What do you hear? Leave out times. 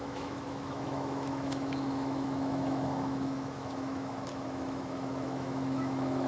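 A motor running steadily with a low, even-pitched hum.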